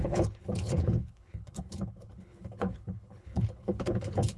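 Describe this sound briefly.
Pliers gripping and bending a cut PEX cinch clamp to work it off a fitting.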